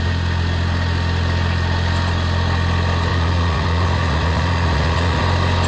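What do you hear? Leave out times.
A 60 hp Massey Ferguson tractor's diesel engine running steadily under load while it pulls a 7-foot rotavator through a grassy field. It grows louder as the tractor approaches and passes close by, with a short spell of clattering knocks at its loudest point.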